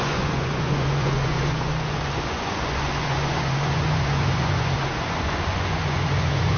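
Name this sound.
ocean waves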